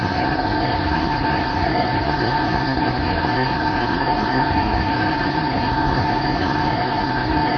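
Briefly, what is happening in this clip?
Steady electrical hum and hiss from a webcam's microphone, with several fixed tones held at one pitch and no change in level throughout.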